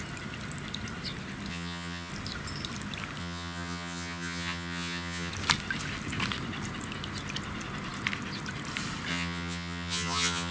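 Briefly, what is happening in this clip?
Mini solar-powered floating fountain spraying a thin jet of water that patters back into a water-filled plastic tub, a steady trickle with scattered drips.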